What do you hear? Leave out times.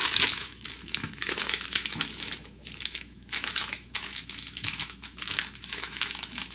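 Scattered light taps and clicks.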